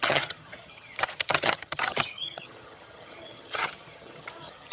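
Cut pieces of raw beef lung dropped and handled in an aluminium tray, making short wet slaps. There is one about a quarter second in, a quick cluster from about one to two seconds, another near four seconds and more at the end.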